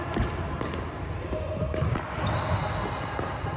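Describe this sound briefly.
Pickleball rally: paddles striking the hollow plastic ball and the ball bouncing on the hardwood court, a run of sharp pops at irregular intervals, echoing in a large hall.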